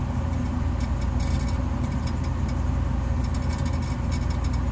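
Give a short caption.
A steady low mechanical hum with scattered faint high ticks.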